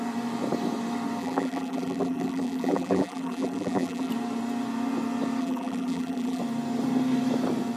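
A steady motor hum runs throughout, with light scratches and taps of a steel scribe marking a line on blue-dyed file steel.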